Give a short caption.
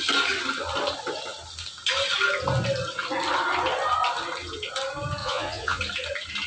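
Thin slices of raw banana deep-frying in hot oil in a kadhai, sizzling and bubbling steadily while the slices are still pale. A metal slotted ladle turning the slices knocks against the pan a few times.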